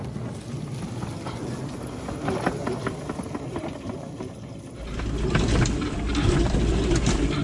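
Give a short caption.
Children's ride-on car driving over a rutted dirt track and grass, its body rattling and jolting over the bumps, with wind rumbling on the microphone.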